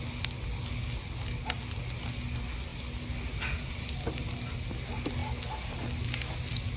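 Eucalyptus wood fire in a burn barrel crackling with scattered sharp pops, and shish kebabs sizzling on the grate over it.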